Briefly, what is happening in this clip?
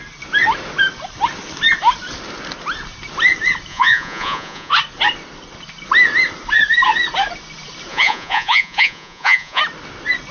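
Podenco hounds yelping many times over in short, high cries that come in irregular runs. This is the cry hounds give when they are working a rabbit through thick cover.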